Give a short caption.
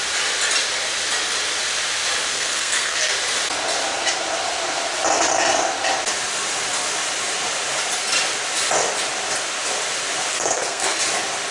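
Steel balls rolling along the metal wire tracks of a large kinetic ball-run sculpture, making a steady rolling hiss.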